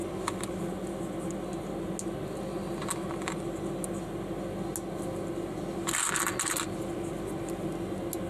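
Small plastic building bricks handled and pressed together by fingers: a few separate sharp clicks, then a quick rattling flurry of clicks about five and a half seconds in. A steady low hum runs underneath.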